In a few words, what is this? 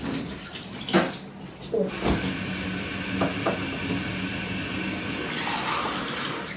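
water tap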